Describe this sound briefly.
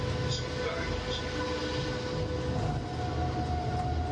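Electric train running, heard from the driver's cab.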